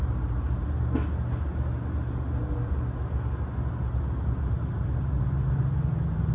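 Steady low background rumble, with two faint clicks a little over half a second in.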